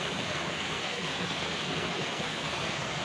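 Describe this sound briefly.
Flowing river water.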